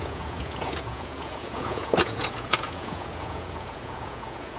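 Crickets chirping steadily in the background, with a few sharp cracks about two to three seconds in.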